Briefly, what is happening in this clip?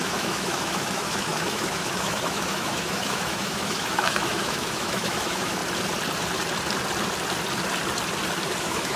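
Shallow creek water running and trickling steadily over rocks, with a few faint brief sounds on top.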